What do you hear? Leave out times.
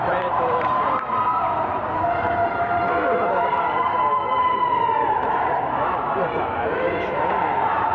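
Many children's voices shouting and calling at once across an open football pitch during youth matches, with a few sharp knocks.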